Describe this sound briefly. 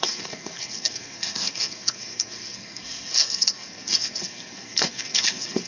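Pocket knife working into a paper greeting card: scattered small clicks and scrapes of the blade on the card stock.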